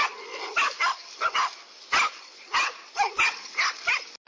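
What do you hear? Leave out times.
Several dogs barking in rapid, overlapping bursts as they attack a king cobra.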